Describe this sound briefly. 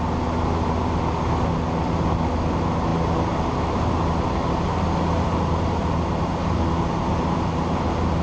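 Ikarus C42 microlight's engine and propeller droning steadily in flight, with wind rushing past.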